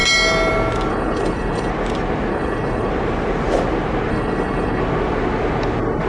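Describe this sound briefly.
Victorian Railways X-class diesel-electric locomotive running at low speed as it draws into a platform.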